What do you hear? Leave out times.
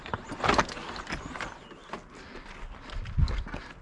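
Irregular footsteps and knocks on rocky ground, with the mountain e-bike clattering as it is pushed over stones.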